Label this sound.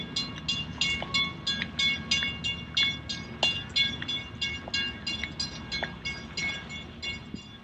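metal clinking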